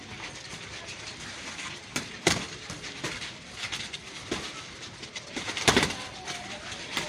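Boxing gloves smacking as punches land during sparring: a few scattered sharp hits, the loudest two about two and a half and six seconds in.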